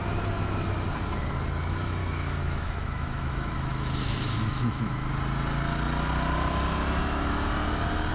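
Royal Enfield Continental GT 650's parallel-twin engine running under way at road speed, with wind noise. The engine note drops about a second in, climbs again, and rises slowly near the end. There is a brief hiss about four seconds in.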